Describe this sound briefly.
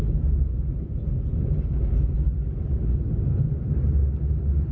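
Small mountain river flowing: a steady low rumble of running water.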